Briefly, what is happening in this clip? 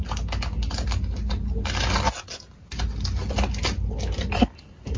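Foil trading-card pack wrapper being cut open with scissors and torn and peeled back by hand: dense crinkling and crackling in spurts, with a few short pauses.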